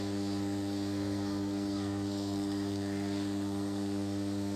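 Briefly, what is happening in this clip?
Power transformer humming steadily: a low, even hum with a stack of evenly spaced overtones. The hum comes from magnetostriction, the laminated steel core stretching and relaxing with the alternating magnetic flux.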